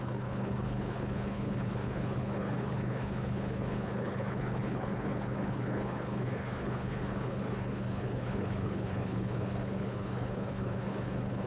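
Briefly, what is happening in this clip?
Cub Cadet RZT zero-turn mower's engine running steadily while it tows a sprayer cart across the lawn.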